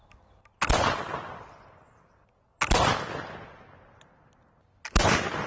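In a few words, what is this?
rifle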